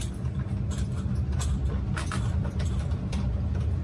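Steady low rumble of a laboratory fume hood's ventilation airflow, with a few light clicks and taps of glassware as a reagent bottle is opened and a glass dropper pipette is handled.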